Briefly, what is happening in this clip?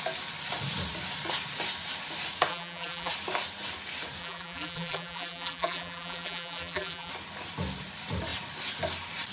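Chicken and shredded vegetables sizzling as they stir-fry in a non-stick pan, a steady hiss throughout. A wooden spatula scrapes and knocks against the pan in two spells of stirring, with a calmer stretch between them.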